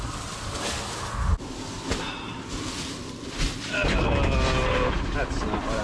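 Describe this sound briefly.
Cattle mooing.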